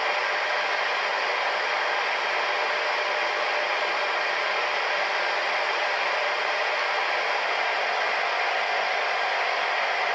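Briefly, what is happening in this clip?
Steady loud static hiss from a television playing a blank stretch of VHS tape, with faint steady tones running through it.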